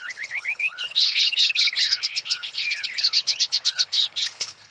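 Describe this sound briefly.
Female white-rumped shama (murai batu) calling: phrases of fast, dry rattling chatter alternate with clear arching whistles that rise and fall, repeated over and over. These are the female's calls played to bring a male shama into breeding condition.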